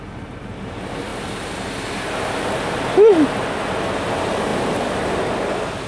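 Automatic car wash's cloth strips and water sweeping over the car, heard from inside the cabin as a rushing noise that swells from about a second in and fades near the end. About three seconds in, a short voice exclamation rises and falls in pitch.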